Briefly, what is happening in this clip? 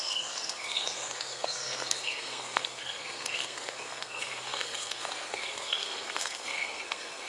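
Chorus of small songbirds, several singing at once with quick high chirps and trills, over a faint steady hiss of forest background, with occasional soft footsteps on a grassy track.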